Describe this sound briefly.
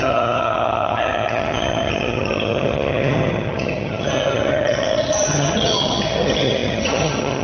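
Live basketball play on a hardwood gym floor: the ball bouncing again and again, with players' and onlookers' voices calling out, echoing in the hall.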